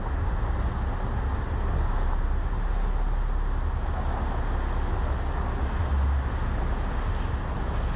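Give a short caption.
Steady low rumble of road and engine noise from a car driving in traffic, with no distinct events.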